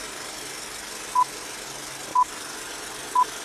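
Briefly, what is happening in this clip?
Film-leader countdown sound: a steady whirr of a running film projector.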